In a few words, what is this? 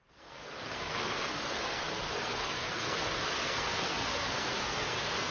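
bird; spillway water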